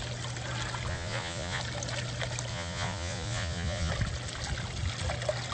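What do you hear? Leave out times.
Water trickling and splashing over a two-piece stamped cement rock fountain.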